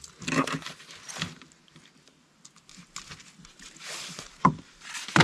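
A freshly netted largemouth bass being handled in a canoe: a few brief rustles and splashes, then a lull, then two sharp knocks near the end.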